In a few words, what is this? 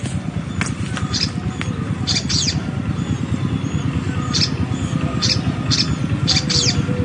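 bird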